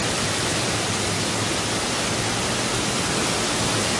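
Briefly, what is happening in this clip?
Steady rain falling on leafy trees: an even hiss that does not let up.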